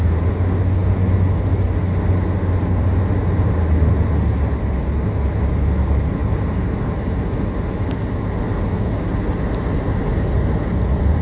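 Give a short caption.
Car cabin noise while driving: a steady low rumble of engine and tyres on the road, dipping slightly now and then as the car takes the curves.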